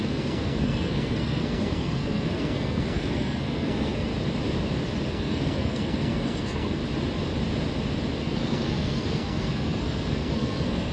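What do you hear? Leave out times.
Freight train's loaded open wagons rolling past on the rails: a steady, unbroken rumble with no breaks or clanks standing out.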